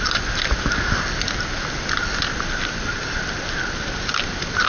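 A dog chewing and crunching its food, in small, irregular crunches and clicks.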